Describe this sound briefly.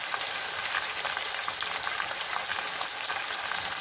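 Cow's feet and onions frying in hot oil in an aluminium pot: a steady sizzle, stirred with a wooden spoon.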